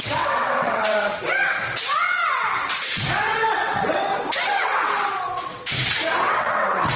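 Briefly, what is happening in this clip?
Kendo practice: several players shouting kiai over and over while bamboo shinai crack against armour and bare feet stamp on the wooden floor, the strikes and shouts overlapping.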